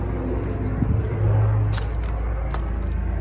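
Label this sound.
machinery hum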